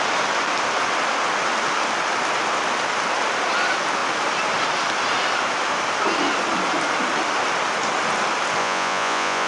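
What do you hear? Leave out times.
Heavy rain pouring onto shallow floodwater: a dense, steady hiss.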